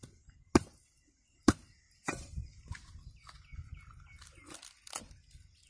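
A knife chopping into a green tender coconut: two sharp strikes about a second apart, followed by softer tearing and scraping as the cut husk at the top is pried off by hand.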